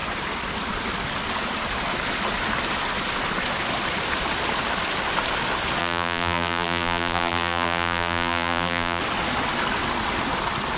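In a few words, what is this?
creek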